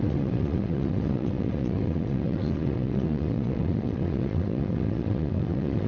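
Airbus A320 cabin noise during the climb after takeoff: a steady, loud low rumble of the jet engines and the airflow, heard inside the cabin over the wing.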